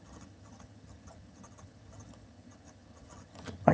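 Pen writing on paper: faint, irregular scratching strokes as a line of an equation is written out.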